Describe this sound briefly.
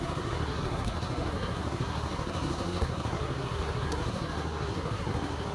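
An engine running steadily at a constant speed.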